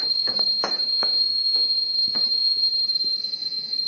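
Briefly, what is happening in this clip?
A steady high whistle-like tone runs throughout, with a spoon or spatula clicking and scraping in a frying pan at irregular intervals as chopped onions are stirred into melted butter and garlic.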